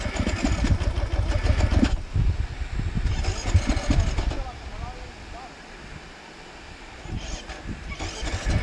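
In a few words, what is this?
motorcycle engine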